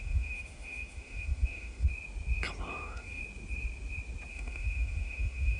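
Crickets trilling in one steady, unbroken high note, over faint irregular low rumbling.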